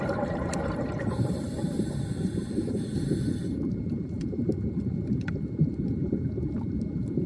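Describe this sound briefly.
Underwater sea ambience: a dense, steady low rumble.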